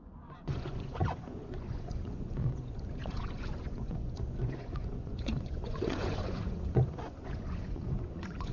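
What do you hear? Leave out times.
Geese honking over and over in quick short calls above a low wind rumble.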